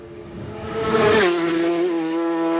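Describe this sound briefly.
Superbike race motorcycles running flat out at high revs.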